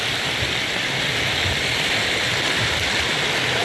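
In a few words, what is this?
waterfall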